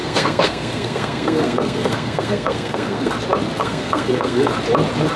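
Kitchen knife slicing sundae (Korean blood sausage) into rounds on a wooden cutting board: a quick, even series of blade taps on the board, about three to four a second, starting about one and a half seconds in.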